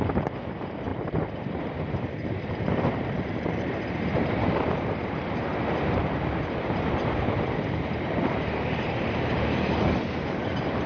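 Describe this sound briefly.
Wind rushing over the microphone on a moving motorcycle, mixed with the bike's engine and road noise.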